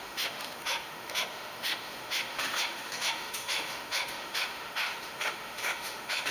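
A dog with canine distemper making regular mouth clicks, about two a second, as its jaw and lips twitch in rhythmic spasms: the involuntary jerking (myoclonus) of distemper's neurological phase.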